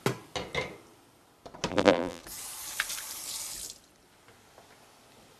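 A few knocks and a loud clatter, then a kitchen faucet runs at the sink for about a second and a half and shuts off.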